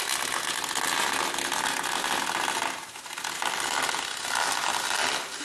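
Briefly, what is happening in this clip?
Green masking tape being peeled off the edge of a painted canvas: a crackling, tearing rasp in several pulls.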